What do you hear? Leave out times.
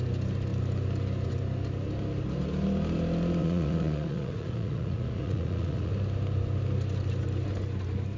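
Polaris General side-by-side's engine running under way on a rough dirt trail, heard from inside the cab.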